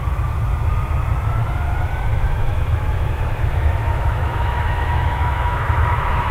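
Airbus A320 jet engines spooling up as the airliner begins its takeoff roll: a rising whine over a steady low rumble, growing louder toward the end.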